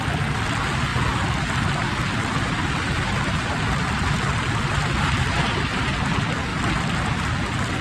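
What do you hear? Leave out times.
Motorcycle cruising at highway speed: a steady rush of wind and road noise over the low drone of the engine.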